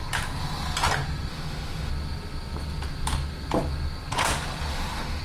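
A few sharp, irregularly spaced clicks from a DVD player being tested and handled on the bench, the loudest about four and a half seconds in, over a steady low hum.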